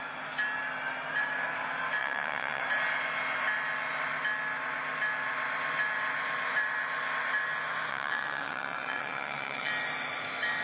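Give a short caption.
Locomotive sound from a model Amtrak F40 diesel.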